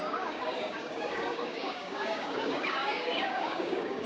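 Group chatter: several people talking over one another at once, with no single voice standing out.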